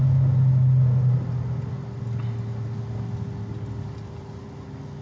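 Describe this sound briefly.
Microwave oven transformer humming loudly as it is run until it burns itself out, overheating and smoking.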